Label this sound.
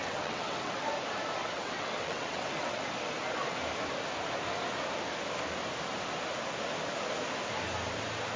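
water park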